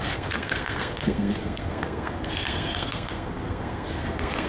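Light, scattered clicks and soft crinkling of a thin plastic mailer bag as a handheld battery-powered mini bag sealer is pressed and worked along its edge.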